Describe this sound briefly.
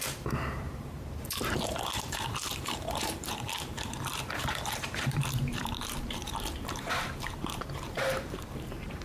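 Plastic garlic-sauce sachet crinkling and crackling in the fingers as it is handled, in scattered bursts of sharp crackles.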